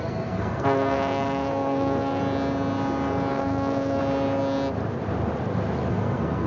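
A ship's horn sounds one long, steady blast that starts suddenly about a second in and lasts about four seconds, over a low steady rumble on the water.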